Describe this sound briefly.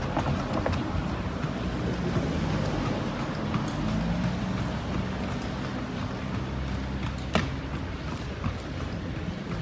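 A horse-drawn carriage rolling along a town street, its wheels on the road and the horse's hooves mixed with passing motor traffic.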